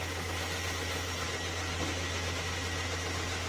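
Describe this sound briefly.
Belt grinder's electric motor running steadily with a low hum and a thin high whine, while a knife blade is cleaned up against its contact wheel at 120 grit.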